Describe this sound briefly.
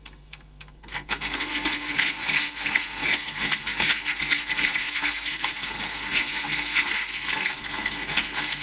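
Bowl gouge roughing a large out-of-round section of green wood spinning on a wood lathe: a loud, continuous rattling cut, as the tool bites in and out of the uneven surface.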